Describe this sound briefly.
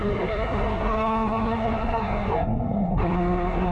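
Mazda Miata race car's four-cylinder engine at racing revs, rising slowly as it pulls through a gear.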